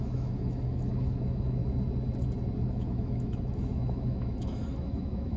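Low steady hum and rumble inside a truck cab, the hum dropping away about four and a half seconds in.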